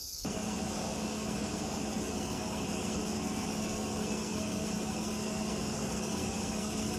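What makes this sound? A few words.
air conditioner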